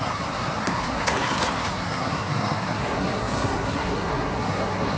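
Boat engine running low and steady, with water splashing beside the hull and wind on the microphone.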